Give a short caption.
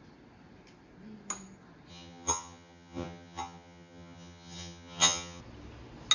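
Metal spoon clinking against a drinking glass as soft tofu and syrup are spooned in and stirred: several separate light clinks.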